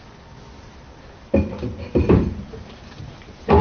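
A VW Golf 3's rear brake drum being set back onto its greased axle stub: two short clunks about a second and a half and two seconds in, then a louder knock near the end.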